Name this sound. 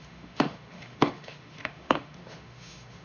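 pouring breadcrumbs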